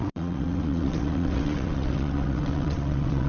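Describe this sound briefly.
Alexander Dennis Enviro200 single-deck bus heard from inside the saloon.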